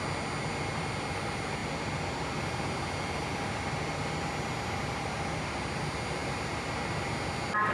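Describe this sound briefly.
Steady hum of a Tokyo Metro 02 series subway train standing at the platform with its doors open, with faint steady whines from its equipment.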